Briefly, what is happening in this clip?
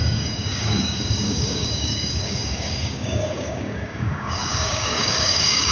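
Double-stack intermodal freight train rolling past.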